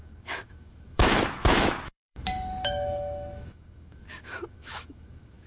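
Two loud, brief noisy bursts, then, after a short silence, a two-note doorbell chime: a higher note falling to a lower one that rings out for about a second.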